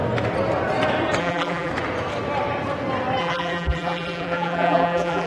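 Arena ambience during a stoppage in a basketball game: a steady crowd murmur with distant voices calling out in the hall, and a single basketball bounce on the hardwood about three and a half seconds in.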